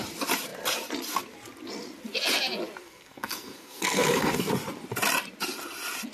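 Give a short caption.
Goats bleating in a few short, separate calls.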